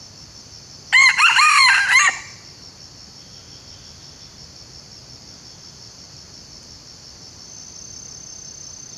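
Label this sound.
rooster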